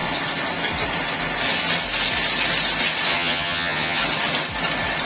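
Sliced onions sizzling steadily in hot ghee with panch phoron in a kadai, just after going into the pan.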